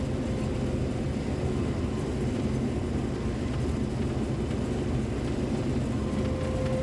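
New Holland TX36 combine harvester running while cutting wheat, heard from inside the cab as a steady, muffled low drone of engine and threshing machinery. A faint steady whine comes in near the end.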